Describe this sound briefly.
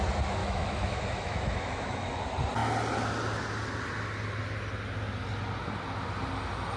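Semi-trailer trucks driving past on a highway: a deep engine drone and tyre noise swell and fade as each one passes.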